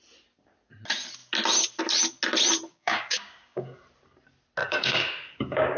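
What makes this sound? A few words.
wooden jig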